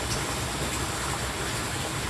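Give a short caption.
Steady rush of running water, even and unbroken, with a few faint ticks.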